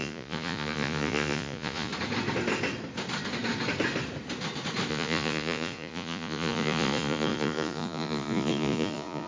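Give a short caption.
Double-stack container freight train rolling past close by.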